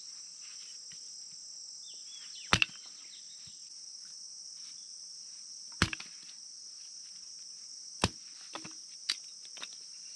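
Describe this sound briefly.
Hatchet blows splitting short lengths of firewood, a dozen or so sharp knocks at uneven intervals, over a steady high chirring of insects.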